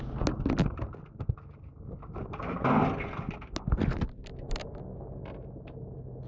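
Knocks and a loud rustle of the phone being handled, the loudest about three seconds in, over a steady low drone of a helicopter flying overhead.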